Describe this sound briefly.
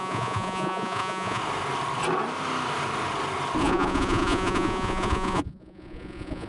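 Dakar off-road racing car's 6.2-litre LS3 small-block V8 revving hard under acceleration, its pitch rising and falling with the throttle and gear changes.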